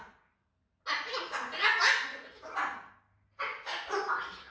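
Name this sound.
cockatoo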